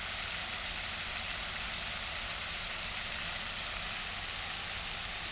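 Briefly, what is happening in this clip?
Pond spray fountain running, its water falling back onto the pond in a steady, even splashing hiss, with a steady low rumble underneath.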